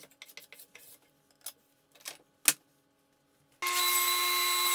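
Quick short scraping strokes of a hand plane shaving a wood block, then a few knocks of wood on the bench. About four seconds in, a table saw comes in suddenly at full speed, running with a loud steady whine.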